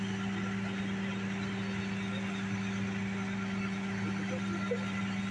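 Engine idling with a steady, unchanging low hum, over faint street noise.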